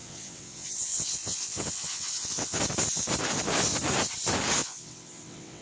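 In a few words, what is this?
coolant spray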